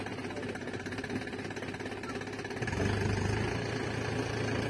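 A fast, steady, engine-like mechanical rattle, with a low hum that joins it about three seconds in.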